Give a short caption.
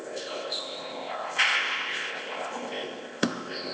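Basketball dribbled on a hardwood court during a game, with repeated bounces and players' voices ringing around a large sports hall.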